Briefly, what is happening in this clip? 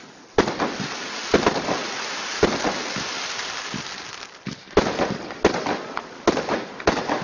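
Paramount 'Whispering Palms' 40-shot firework cake firing: sharp bangs of bursting shells over a continuous crackling hiss.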